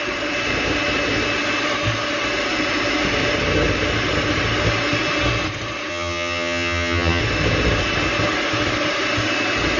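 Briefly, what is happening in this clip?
Electric mixer running steadily with a high whine, its beaters whipping cream in a bowl.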